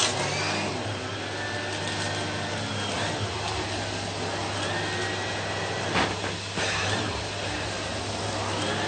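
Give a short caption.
Henry Extra canister vacuum cleaner running, its floor head pushed back and forth through a deep shag rug. The motor's pitch rises and falls with each stroke, over a steady low hum, with a few sharp clicks along the way.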